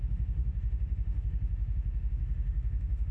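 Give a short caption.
NoHAB M61 diesel-electric locomotive's EMD 16-567 V16 two-stroke diesel engine running steadily under power, heard from inside the cab: a loud, low, even engine sound with a fast regular pulse.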